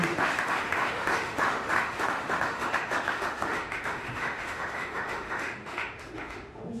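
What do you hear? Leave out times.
Audience applauding.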